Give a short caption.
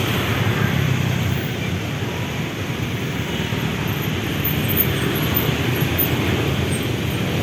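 Steady rumble of road traffic, rising and falling slightly as vehicles pass.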